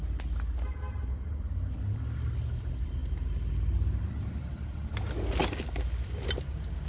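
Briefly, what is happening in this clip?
Hand tools clinking and rattling as a tool bag is rummaged through, with a few sharper metal clanks, over a steady low rumble.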